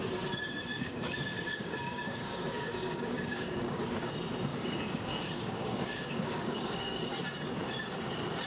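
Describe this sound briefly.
InterCity 125 HST train's Mark 3 coaches rolling slowly round a tight curve, the wheel flanges squealing on the rails in high tones that come and go, over a steady rumble with scattered clicks from the wheels on the track.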